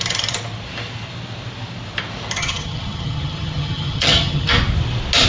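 Torque wrench tightening the front axle pinch screw: a few light ticks, then two sharp clicks about a second apart near the end as the wrench reaches its 20 ft-lb setting.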